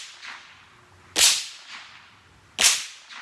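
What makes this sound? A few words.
rifle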